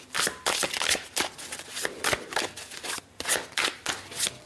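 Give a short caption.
Spellcaster's Tarot deck being shuffled by hand: a run of quick, irregular card taps and slaps.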